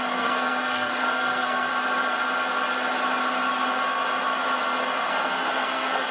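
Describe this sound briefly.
Hydraulic pump of a radio-controlled Liebherr 956 excavator model running, a steady electric whir with a low hum underneath.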